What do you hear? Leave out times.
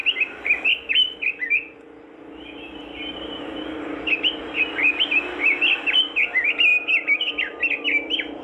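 Red-billed leiothrix (Pekin robin) singing hard.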